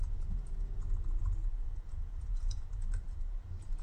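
Computer keyboard typing: quiet, irregular keystrokes entering a line of text, over a steady low hum.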